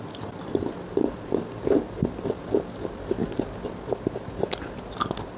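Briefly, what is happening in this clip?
Close-miked biting and chewing of brittle terracotta-coloured clay pot pieces: irregular sharp crunches and clicks.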